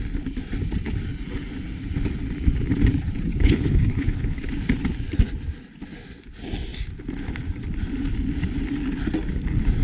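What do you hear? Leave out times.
Mountain bike riding fast down a rough dirt trail: a steady rumble of wind on the microphone and tyres on dirt and rock, broken by a few sharp knocks and clatters from the bike.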